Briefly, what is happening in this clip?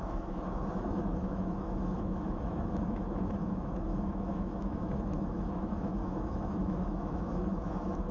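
Steady wind rush and road noise on a bicycle-mounted action camera moving at about 24 mph.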